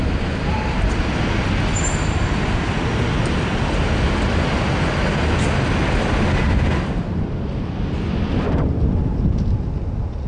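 Steady rushing outdoor city noise of traffic and wind on the microphone, dropping off suddenly about six and a half seconds in.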